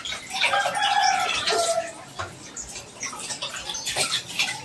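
Duck eggs being washed by hand under a running kitchen tap: water splashing into a steel pot, with light clicks of eggs and metal. A short pitched call sounds about a second in.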